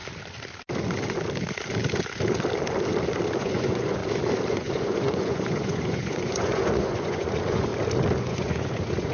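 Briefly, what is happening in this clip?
Steel tour-skate blades hissing and scraping on natural lake ice as a group of skaters glides along, a crackling, rain-like sound.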